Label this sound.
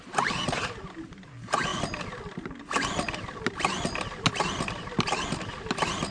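pull starter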